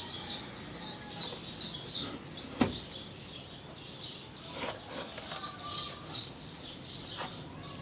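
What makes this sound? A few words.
bird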